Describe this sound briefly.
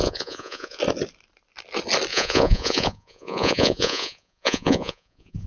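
Cold Steel Finn Wolf folding knife slicing through packing tape and cardboard along a shipping box seam, the tape tearing and scraping in about five separate strokes with short pauses between them.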